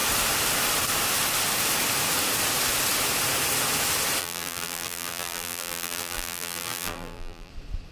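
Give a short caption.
Heavy rain pouring steadily onto leaves and ground, a dense even hiss.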